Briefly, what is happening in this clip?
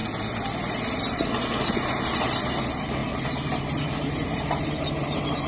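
Dump truck's diesel engine running steadily as its bed is raised to tip a load of soil.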